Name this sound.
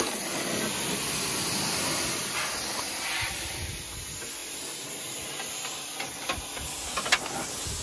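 pressure washer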